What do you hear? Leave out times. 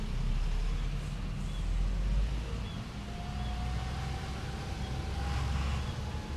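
Low rumble of street traffic.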